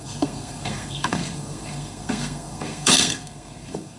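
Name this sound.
pots and pans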